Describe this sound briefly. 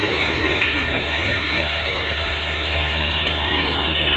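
Express passenger train coaches passing close by at speed, their wheels on the rails making a steady rushing rumble.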